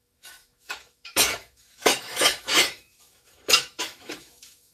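Metal objects clanking and clattering against each other in a run of sharp knocks, loudest around the middle.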